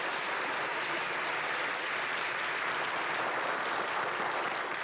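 Large audience applauding, a dense and steady clapping, greeting a performer who has just been announced.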